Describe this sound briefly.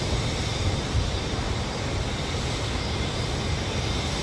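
Steady outdoor din of heavy construction machinery, such as backhoes and excavators, running at a distance, with a constant low rumble and a few small knocks.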